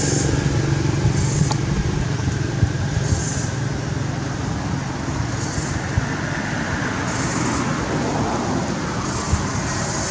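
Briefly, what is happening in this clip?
Steady low rumble of road traffic, swelling and easing as vehicles pass.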